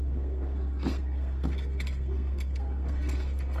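A few light clinks of glass and metal being handled, over a steady low hum and faint background voices.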